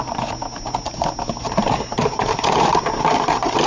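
Cardboard phone box and its plastic insert being handled and pried up by hand: irregular taps, knocks and rustling, with a few sharper knocks in the second half.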